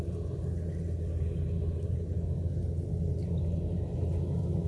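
Kubota DC-105X combine harvester's diesel engine running steadily as it cuts rice, a low, even rumble.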